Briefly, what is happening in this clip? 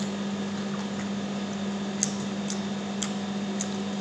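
Close eating sounds of a person eating honey-garlic chicken with her hands: chewing.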